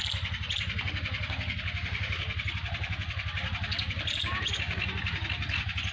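An engine running steadily with an even, low throb, and a few short high chirps about half a second in and again around four seconds in.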